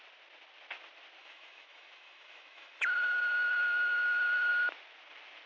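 Answering machine beep: one loud, steady high tone lasting about two seconds, starting about two and a half seconds in. Before and after it, the steady hiss of a worn cassette tape copy, with a faint click about half a second in.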